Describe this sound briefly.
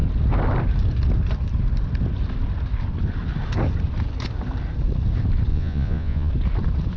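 Wind buffeting the microphone as a mountain bike is ridden fast along forest singletrack, over a steady rumble of tyres on the trail. Scattered sharp clicks and rattles from the bike run through it.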